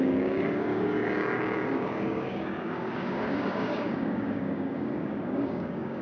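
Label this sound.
race truck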